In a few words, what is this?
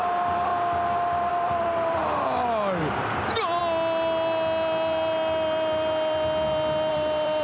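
commentator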